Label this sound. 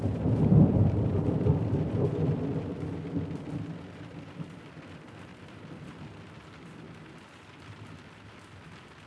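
thunderstorm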